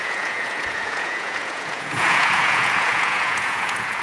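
Large audience applauding, swelling louder about two seconds in.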